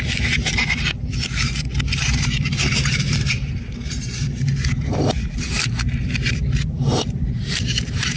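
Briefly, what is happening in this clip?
Foam-board 3D puzzle pieces being handled and pushed together: irregular sharp clicks and rustling scrapes as tabs are slotted into place.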